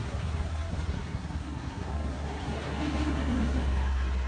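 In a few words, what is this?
vehicle engine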